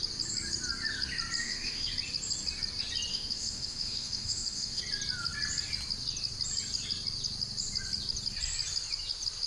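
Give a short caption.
Insects trilling in a steady, rapid, even pulse, the loudest sound throughout, with scattered bird chirps and calls over it.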